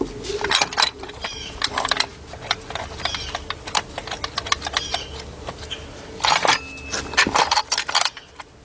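Metal hand tools clicking and clinking against metal in irregular runs while an alternator bracket is being bolted on, busiest about six and a half to eight seconds in.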